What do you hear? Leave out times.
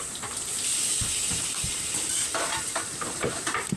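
A spatula stirring and scraping a shredded chicken filling around a stainless steel mixing bowl.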